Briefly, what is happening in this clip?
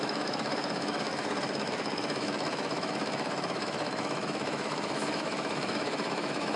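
End mill on a vertical milling machine cutting along the side of a workpiece, taking a light 0.2 mm cut while the table is fed slowly by hand. The cut makes a steady, fast rhythmic grinding noise over the spindle's thin high whine.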